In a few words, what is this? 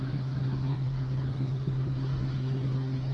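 machine hum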